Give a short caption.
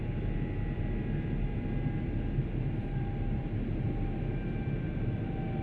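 Cabin noise inside an Airbus A350 climbing after takeoff: a steady roar of airflow and its Rolls-Royce Trent XWB engines.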